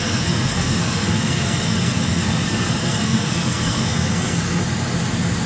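Hot air rework station blowing a steady hiss of hot air over a BGA chip while its solder balls melt, until it drops and makes a connection.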